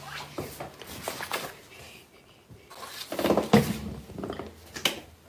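Irregular knocks, clicks and rustling, as of objects being handled, loudest about two-thirds of the way through, with a short rising whine near the end.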